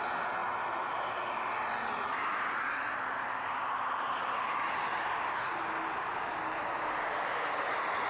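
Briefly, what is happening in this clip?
Steady road and wind noise of a moving vehicle on a highway, heard from inside it.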